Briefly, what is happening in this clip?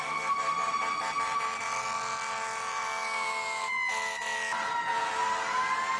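Emergency vehicle sirens.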